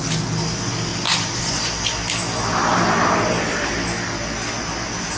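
A small knife cutting an apple on a wooden board, giving a few sharp taps, the loudest about a second in, over a faint steady background hiss.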